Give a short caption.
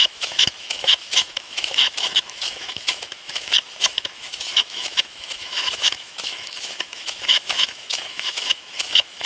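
A hiker's boots crunching on a snowy mountain trail while walking downhill.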